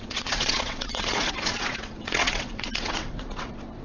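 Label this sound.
foil wrapper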